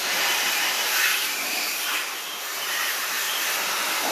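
Handheld blower running steadily, its nozzle blasting air into an open aluminium transmission case half to clear out dust and debris.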